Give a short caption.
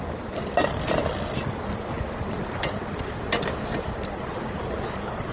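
Open wood campfire burning with a steady hiss and a few sharp crackling pops.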